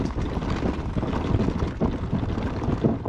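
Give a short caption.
Dirt bike engine running while riding a rough, stony trail, with frequent short knocks and rattles from the bike going over the rocks.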